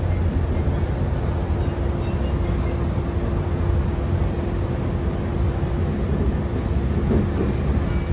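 Interior of an Oscar H set electric multiple-unit train running along the line: a steady low rumble of the wheels and running gear, with a constant hum under it. A few light rattles come near the end.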